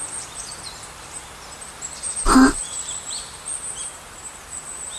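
Countryside ambience in an anime soundtrack: a high, steady insect drone with scattered bird chirps. One brief, loud sound comes about two seconds in.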